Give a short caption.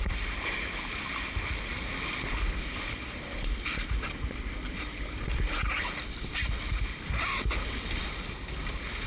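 Water rushing and splashing along the hulls of a Hobie Wave catamaran under sail, with irregular knocks and thumps as the boat moves through the chop.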